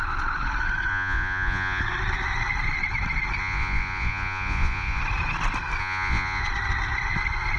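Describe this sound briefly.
RC monster truck's motor whining, its pitch rising and falling with the throttle, over heavy wind and tyre rumble on the camera riding on the truck.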